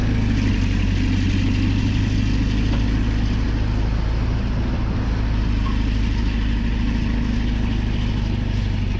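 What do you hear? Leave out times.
Caterpillar D11 bulldozer's large diesel engine running steadily under load as the dozer pushes soil into a gully.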